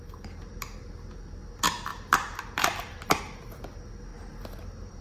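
Hard clear plastic parts of a wearable breast pump clicking and tapping together as the cup is fitted onto the breastshield: several sharp clicks, most of them between about two and three and a half seconds in.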